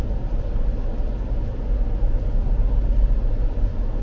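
Steady low rumble of a car's engine and road noise heard from inside the cabin as the car moves, with one sharp click near the end.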